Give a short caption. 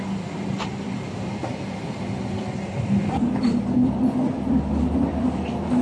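Steady hum of a parked airliner's cabin ventilation as passengers file out, with a few scattered clicks and knocks.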